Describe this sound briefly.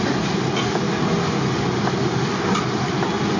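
Steady low rumbling background noise of a busy food stall, with a few light ticks as a ladle touches the steamer pot and the batter cloth.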